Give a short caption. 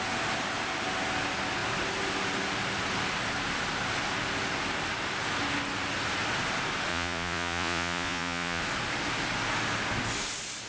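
Steady, loud machinery noise of an angle-steel section rolling mill running.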